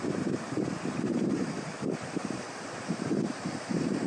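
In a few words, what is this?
wind noise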